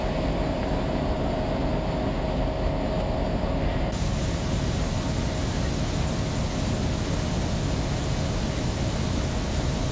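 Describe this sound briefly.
Steady drone of farm machinery running, with a constant whining hum.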